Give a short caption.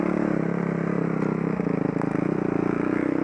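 Enduro dirt bike engine revving up and down quickly as the throttle is worked.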